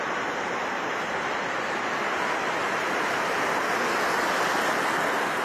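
Ocean surf: small waves breaking and washing through shallow water in a steady rush that swells a little in the middle.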